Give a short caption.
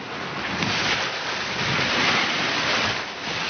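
Sea water rushing and breaking along the hull of a sailing catamaran under way, with wind buffeting the microphone. The rush swells and eases in surges as waves pass.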